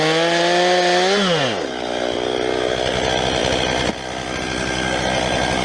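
Stihl 391 two-stroke chainsaw revving steadily with no load, then the throttle is let off and the revs fall away to a rough idle about one and a half seconds in. One sharp click about three and a half seconds in.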